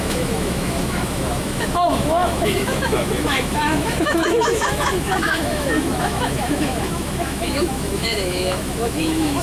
大坡池, Chihshang Township - under the trees
Many tourists under the trees, Very hot weather
Zoom H2n MS+ XY